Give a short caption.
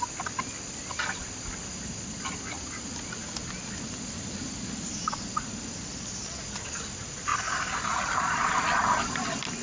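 Steady high-pitched drone of crickets and other insects.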